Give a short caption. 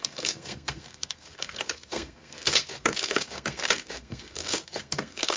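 Hands working slime. First come a few sparse, sharp crinkles and clicks as foil-wrapped balls are squeezed.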